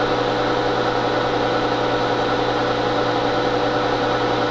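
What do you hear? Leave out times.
Steady hum of powered bench equipment running, several steady tones over a low drone, unchanging throughout.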